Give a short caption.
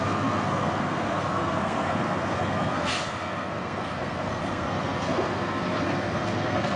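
Peterbilt semi tractor-trailer's diesel engine running as the truck pulls slowly past, with a couple of brief sharp hisses.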